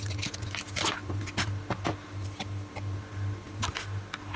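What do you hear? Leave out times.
Scattered small clicks, taps and brief rustles from handling nail-stamping tools: a nail polish bottle and brush and a metal stamping plate. A low steady hum runs underneath.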